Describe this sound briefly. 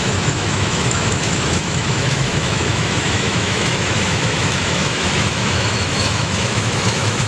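Freight train rolling steadily past on the rails.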